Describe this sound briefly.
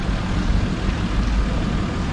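City square ambience: a steady low rumble of distant traffic.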